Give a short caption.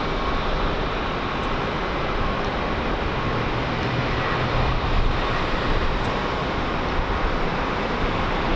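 Jet airliner engines running with a steady rush of noise and a faint high whine, growing slowly louder.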